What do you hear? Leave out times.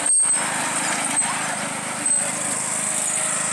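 John Deere riding lawn mower's engine running steadily while it tows people on a rope.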